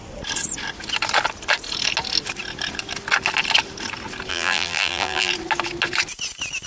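Irregular clicks and knocks of a rusty steel pipe and a paint marker on a wooden tabletop as the pipe is handled, turned and marked, with a faint steady hum under them. Near the end the knocking stops and a faint wavering high tone begins.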